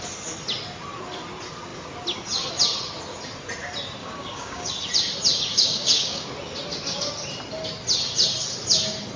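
Birds chirping: short, high, quickly falling chirps in runs of two to five, several runs over a faint steady background.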